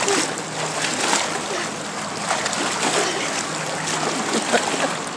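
Lake water lapping and splashing against shoreline rocks, stirred by children wading and swimming in the shallows, with scattered small splashes.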